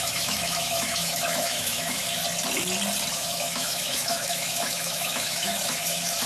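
Tap water running steadily.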